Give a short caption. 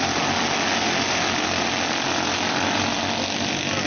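A pack of minidwarf race cars lapping a dirt oval, their small engines droning together loudly, with engines revving up and down as the cars pass through the turns.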